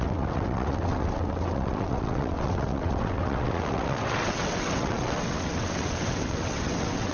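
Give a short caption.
Heavy wind noise buffeting the microphone on a motorcycle at highway speed, over the steady drone of its engine.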